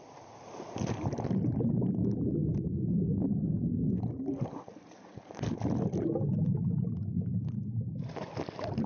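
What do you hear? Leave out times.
Muffled low rumble of churning waterfall water, heard from under the surface through a phone sealed in a waterproof pouch.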